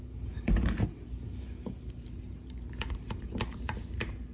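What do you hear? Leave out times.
Kitchen clicks and knocks.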